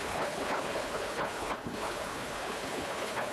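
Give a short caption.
A diesel-hauled passenger train passing close by at speed along a flooded track. Its wheels throw up a loud, continuous rush of spray, with irregular clicks and clatter from the wheels on the rails as the coaches go by.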